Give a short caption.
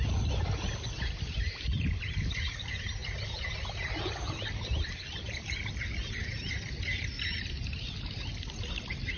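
Outdoor ambience of small animals calling: many short repeated chirps and trills over a low rumble.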